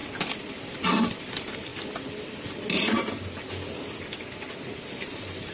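Sweet rice-flour and jaggery rotis frying in hot oil in a kadai: a steady sizzle, with a few short clinks and knocks of the metal slotted ladle against the pan.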